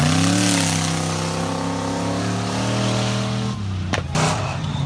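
Off-road tube-chassis buggy's engine revving up quickly at the start, then running at steady high revs with a slight fall in pitch. Near the end it cuts back, with a sharp crack and a short burst of noise, then keeps running at lower revs.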